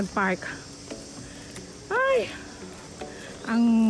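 A steady, high-pitched insect chorus in the background. A woman's voice trails off just after the start, makes one short vocal sound in the middle, and speaks again near the end.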